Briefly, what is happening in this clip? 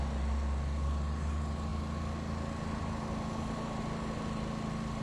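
A motor engine running.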